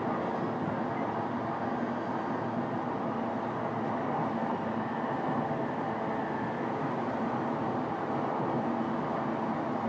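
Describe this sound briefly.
Running noise heard inside the motor car of a JR East E233-series electric train (MoHa E233-1023) at speed: a steady rumble of wheels on rail with a few clacks over rail joints.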